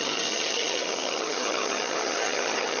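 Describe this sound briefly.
Homemade turbocharger gas-turbine jet engine running on pressurised kerosene at full throttle.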